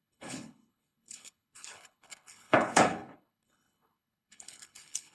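A metal baking tray being handled and set down on the kitchen counter: a few separate knocks and scrapes, the loudest about two and a half seconds in, then light rustling and ticking near the end as the dough rounds are picked up.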